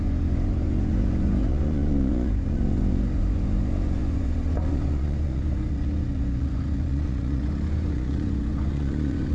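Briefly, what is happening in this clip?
BMW GS adventure motorcycle's flat-twin (boxer) engine running at low to moderate revs on a dirt track, heard from on the bike, its pitch rising and falling as the throttle is opened and closed.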